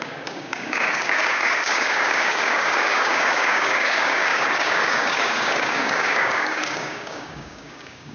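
Congregation applauding: a few scattered claps, then full applause from about half a second in, which dies away near the end.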